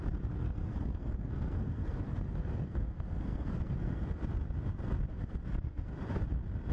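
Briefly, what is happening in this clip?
A motorcycle ridden steadily along a paved road at about 40 to 50 km/h: continuous engine, tyre and wind noise on the bike-mounted microphone, loud and fluttering.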